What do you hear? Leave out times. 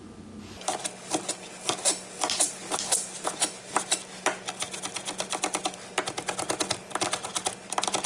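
Kitchen knife chopping on a plastic cutting mat.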